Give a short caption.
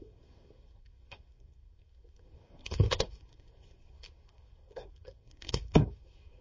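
Scattered knocks and thuds of handling on a fishing boat.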